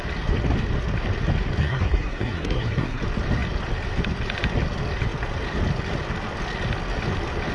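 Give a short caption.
Wind buffeting the microphone of a camera on a moving bicycle, a steady gusty rumble, with the bike's tyres rolling over the concrete deck beneath it.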